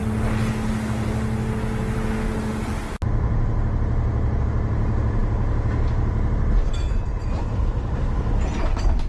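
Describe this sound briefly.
Steady low drone of a motor yacht's diesel engine heard from inside the wheelhouse, under the rushing hiss of water and wind as the boat pushes through rough seas.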